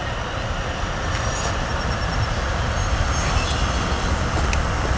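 Bombardier CRJ regional jet's twin rear-mounted turbofans rumbling during its landing rollout, growing gradually louder, with a faint high whine partway through.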